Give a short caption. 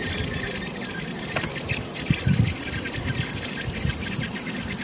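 Common blackbird nestlings giving thin, high-pitched begging calls.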